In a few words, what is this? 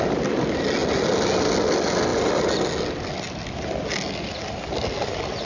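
longboard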